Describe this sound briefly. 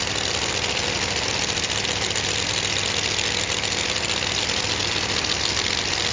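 Engine idling, a steady low running sound.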